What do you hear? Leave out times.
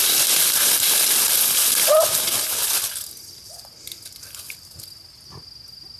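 Grass and leaves rustling and crackling against the phone as it is moved through dense brush.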